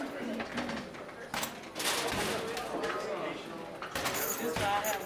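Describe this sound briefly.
Basketballs knocking against the backboard, rim and cage of an arcade basketball shooting machine, several separate knocks, over voices chattering in the room.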